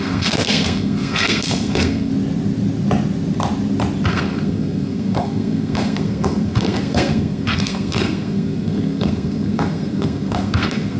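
Fluffy slime being stretched, folded and pressed by hand: faint, irregular soft pops and clicks, the loudest about a half and one and a half seconds in, over a low steady hum.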